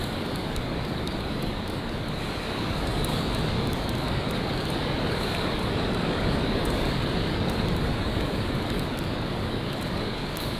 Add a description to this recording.
the waves, Inside the cave, birds